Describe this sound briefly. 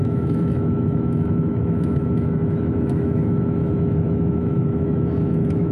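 Steady jet-engine drone inside an airliner cabin, a constant rushing noise with several steady hums.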